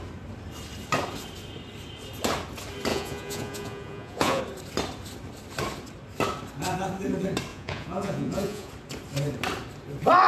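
Badminton rackets striking a shuttlecock during a rally, a string of sharp hits about a second apart, with players' voices in between. A loud shout near the end is the loudest sound.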